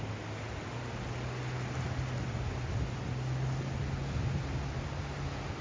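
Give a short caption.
Ocean surf breaking and washing over shore rocks, with wind buffeting the microphone.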